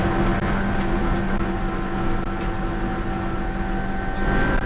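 Suzuki Swift race car's engine heard from inside the stripped cabin, running hard at steady revs with an even, unchanging pitch, plus a few brief knocks and rattles.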